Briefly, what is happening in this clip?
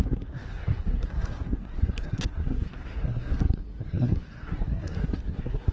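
Santa Cruz Megatower mountain bike descending rough dirt singletrack at speed: a steady low rumble of the tyres and rattle of the bike over the dirt, with wind buffeting the microphone. Scattered sharp clicks and knocks come through as the bike hits rocks and bumps.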